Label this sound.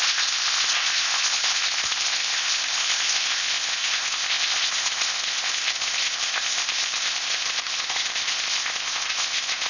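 frying food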